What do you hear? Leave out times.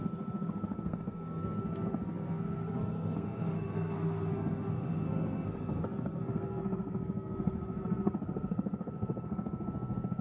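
Small helicopter's engine and rotor heard from inside the cabin, running steadily in flight: a loud, even drone with a thin steady whine above it.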